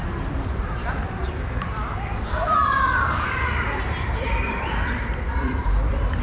berlin, wildenbruchplatz
sunday early summer evening, ambience
Berlin, Germany, 26 June